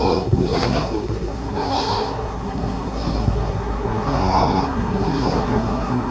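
Soft, short swishing, breath-like sounds about once a second as a magnet fishing rope is hauled in hand over hand with rubber gloves.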